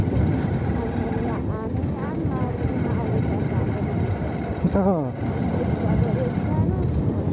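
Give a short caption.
Motorcycle engine running while riding at low speed, with steady wind rumble on the microphone. A few short sounds rise and fall in pitch along the way.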